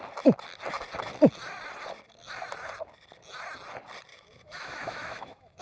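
A person grunting twice, about a second apart, each grunt dropping quickly in pitch, among rough bursts of hard breathing roughly once a second.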